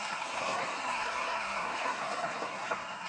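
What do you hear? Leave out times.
Snooker balls clicking as a shot is played.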